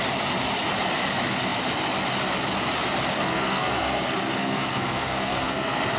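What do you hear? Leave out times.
Lockheed Hercules with all four Allison T56 turboprop engines running on the ground, propellers turning: a steady, loud propeller roar and turbine whine.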